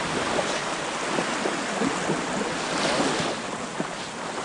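Surf washing over the shallows of a beach, with wind buffeting the microphone.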